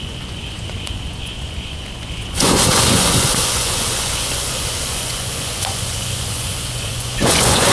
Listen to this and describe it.
Soundscapes > Other
Extinguishing fire at night camping, NSW, Australia
Extinguishing, fire, insects, night, camping